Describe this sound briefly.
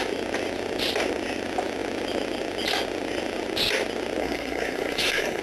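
Lego Technic robot dog walking on a wooden desk: its plastic gears and legs clatter and its feet knock on the desk.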